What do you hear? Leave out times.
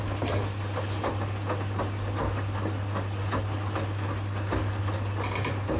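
Front-loading washing machine in its wash cycle.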